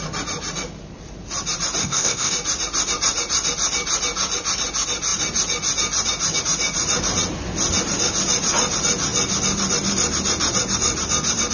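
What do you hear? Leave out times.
Steel tanto blade ground back and forth on a wet whetstone in rapid short strokes, shaping the yokote and kissaki.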